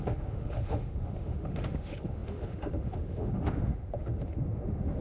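Steady wind noise on the microphone, with scattered light knocks and water sounds against a sit-on-top kayak's hull.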